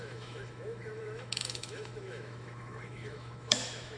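Torque wrench tightening the rocker shaft hold-down nuts on a Detroit Diesel Series 60 cylinder head: a quick run of ratchet clicks about one and a half seconds in, then one sharp, loud click near the end as the nut is brought to torque.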